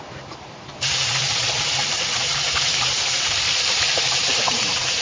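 Fish frying in hot oil in a wok over a wood fire: a loud, steady sizzle that starts abruptly about a second in, after a quiet stretch with a few faint ticks.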